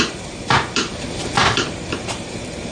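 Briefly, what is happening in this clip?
Knife chopping raw papaya into small cubes on a cutting board.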